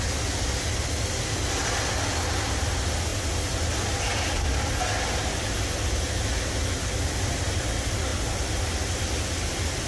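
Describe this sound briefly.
Okuma MA-600H-II horizontal machining center running inside its enclosure: a steady low machine hum under a rushing hiss of coolant spraying, with a few brief louder swells.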